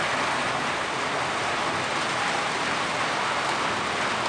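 Steady rain falling, an even, unbroken wash of drops.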